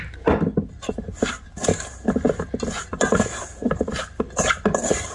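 Hand mixing chopped mushrooms and flour in a stainless steel bowl: a run of irregular scrapes and knocks against the metal bowl.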